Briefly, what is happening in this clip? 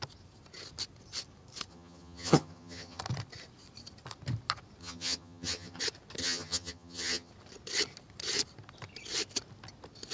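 Metal peeler shaving thin lengthwise slices off peeled green bananas.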